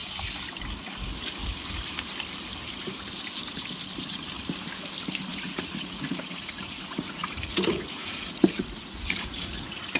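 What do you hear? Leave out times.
Water running from a hose into a plastic utility sink while a small stiff brush scrubs wet cork rod grips.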